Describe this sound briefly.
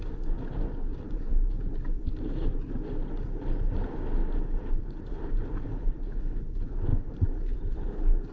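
A ridden horse's hooves on a sandy forest track, with scattered knocks over a steady low rumble of wind on the GoPro's microphone.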